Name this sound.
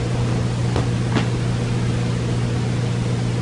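machine hum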